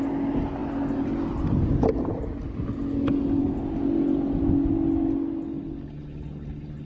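A boat motor running steadily, louder around the middle and dropping to a quieter, lower hum near the end, with a couple of sharp clicks partway through.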